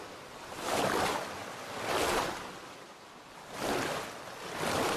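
Sea waves washing in, swelling and fading four times, about a second or so apart.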